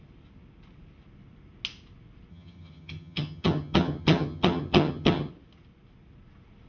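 Hammer nailing a stone-veneer cladding panel to the wall: one strike, then a quick run of about eight blows, roughly three a second.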